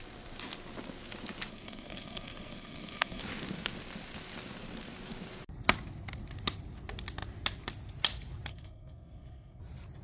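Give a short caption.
Charcoal and wood fire crackling in a steel-drum barrel grill, a steady hiss with scattered sharp pops.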